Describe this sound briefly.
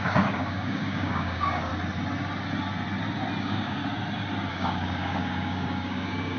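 Sany crawler excavator's diesel engine running with a steady drone, broken by several bursts of metal clanking and squeaking as the machine works in the mud.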